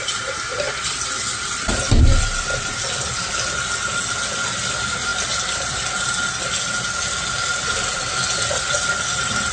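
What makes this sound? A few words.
rushing noise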